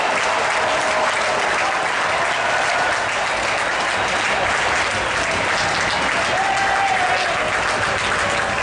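Large arena crowd applauding a point just won, with dense clapping and voices and shouts mixed in.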